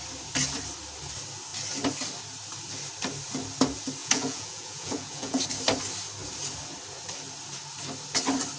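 A spatula stirring wheat flour roasting in hot ghee in a metal kadhai: irregular scrapes and knocks against the pan, about one or two a second, over a soft steady sizzle.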